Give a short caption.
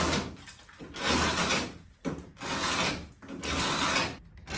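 A hand scraper dragged in repeated strokes along an old painted wooden window sash, rasping off flaking paint and dried glazing putty.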